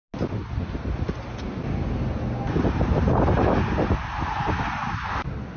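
Wind noise on the phone's microphone with road traffic, louder through the middle.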